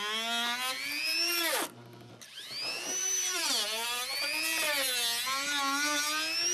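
Handheld rotary tool with a cutoff wheel cutting into a car's rear bumper panel: a high motor whine whose pitch sags and rises as the wheel bites. It cuts out about one and a half seconds in and spins back up about half a second later.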